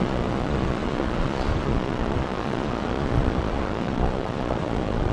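Steady rush of fast-flowing water from the river and falls, an even noise with no breaks.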